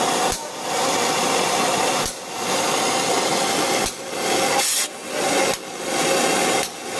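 Oxy-fuel cutting torch flame hissing steadily against a seized bearing as it is heated to cut it off, with a sharp pop every second or two.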